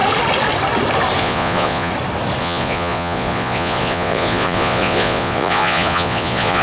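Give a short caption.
River water running steadily.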